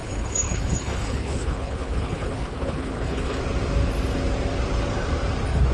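Street traffic: a steady hum of road vehicles, with a louder burst of low noise near the end.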